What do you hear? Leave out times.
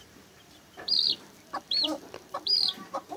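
A two-week-old chick peeping over and over while held in the hands: short high peeps in quick runs.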